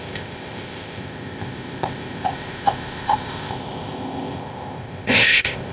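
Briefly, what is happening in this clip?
A woman's deep diaphragmatic breathing, audible on the microphone.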